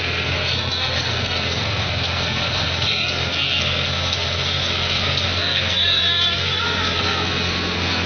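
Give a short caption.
Engine of an open-sided zoo road train running at a steady low hum as it carries passengers, with faint chatter from riders and visitors in the background.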